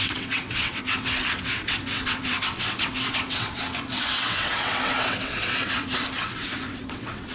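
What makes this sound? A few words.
scissors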